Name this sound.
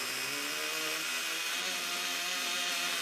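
model engine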